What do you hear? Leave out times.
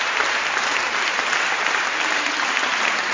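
Audience applauding, a long, steady round of clapping that neither swells nor fades.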